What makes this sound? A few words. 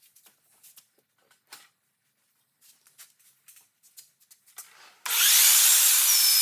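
miter saw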